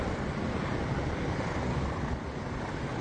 train moving clacks creaks tracks Jakarta INDONESIA 940316
Portable cassette recording at rail station, Jakarta, Indonesia. March 1994.
clacks, field-recording, railway, train